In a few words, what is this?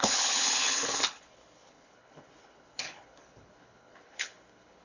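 power drill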